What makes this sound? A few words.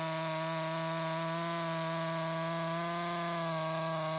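chainsaw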